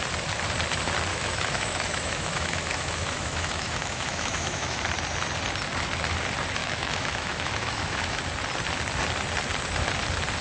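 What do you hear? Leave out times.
Steady rain falling, with many small drop ticks, and a thin high steady tone running through it.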